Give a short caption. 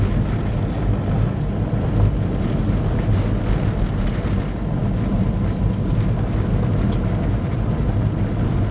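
A car driving on a gravel road: steady engine and tyre rumble, with a few light ticks scattered through.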